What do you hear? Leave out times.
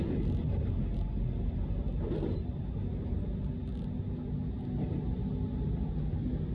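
JR Central 313 series electric train running, heard from the driver's cab.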